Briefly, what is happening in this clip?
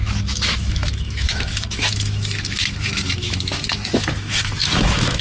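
Car keys jangling and clicking as they are handled at the open driver's door.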